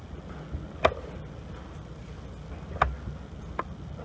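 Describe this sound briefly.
Hushed auditorium room tone.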